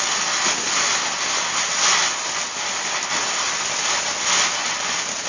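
Ground firework fountain spraying sparks with a steady, rushing hiss.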